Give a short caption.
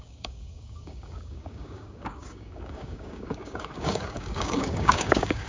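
Electric mountain bike rattling and clattering over a rough dirt trail.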